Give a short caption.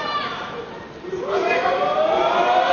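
Boxing arena crowd.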